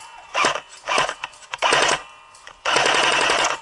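Airsoft rifle firing three short bursts of a few shots each, then a full-auto burst of about a dozen rapid shots lasting about a second near the end.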